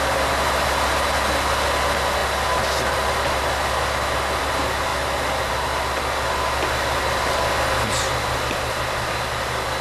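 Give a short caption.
Steady mechanical drone with a strong low hum and a few faint steady whines above it.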